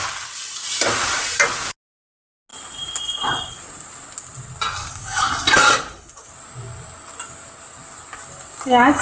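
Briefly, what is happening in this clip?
Chopped onions sizzling in ghee in a steel kadhai while a steel ladle stirs and scrapes against the pan.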